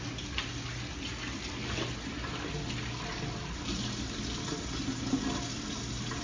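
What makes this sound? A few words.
water tap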